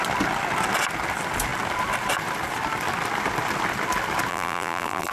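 Four sharp knocks, like hard strikes, at uneven gaps of one to three seconds, each ringing briefly, over a steady background hiss.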